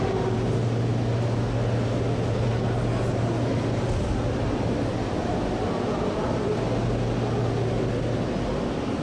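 Indoor market hall ambience: a steady low drone, fading about eight and a half seconds in, under a faint murmur of shoppers' voices.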